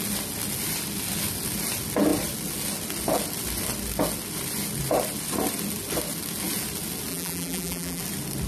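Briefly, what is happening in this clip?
Spatula stirring chopped bottle-gourd-peel sabzi in a nonstick pan on the heat.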